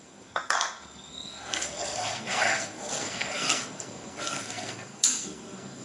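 Steel ladle stirring and scraping through a wet, thick chutney in a steel kadhai, with a few sharp metal clinks.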